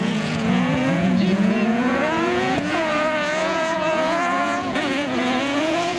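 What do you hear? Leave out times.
Engines of several single-seat autocross buggies racing on a dirt track, revving high and rising and falling in pitch as they accelerate and lift through the corners.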